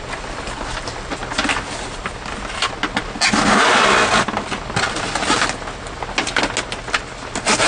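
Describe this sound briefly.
A few light knocks as a kitchen knife is set down on a wooden cutting board.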